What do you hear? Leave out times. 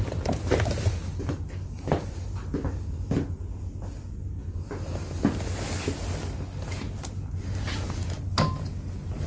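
Irregular sharp clicks and light knocks of hands handling a scooter's plastic handlebar cover, switch and wiring connectors, over a steady low hum.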